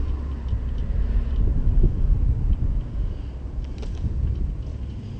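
Low, uneven outdoor rumble picked up by the handheld camera's microphone as it moves around the car, with a few faint clicks around three and a half seconds in.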